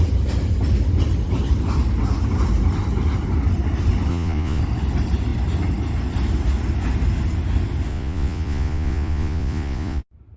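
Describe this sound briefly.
Freight train wagons rolling past on the rails.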